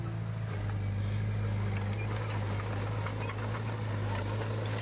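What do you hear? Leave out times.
Bulldozer's diesel engine running steadily and loudly.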